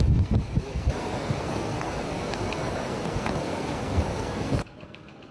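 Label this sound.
floodwater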